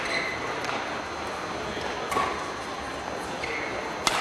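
Badminton rackets striking the shuttlecock a few times during a rally, the sharpest crack about four seconds in, with short squeaks of shoes on the court floor over the murmur of a large hall.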